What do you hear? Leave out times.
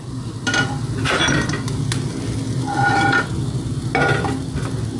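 A spatula scraping and knocking against a frying pan and a wire-mesh strainer, with irregular metallic clanks and clinks as just-fried onions are scraped out of the hot pan into the strainer.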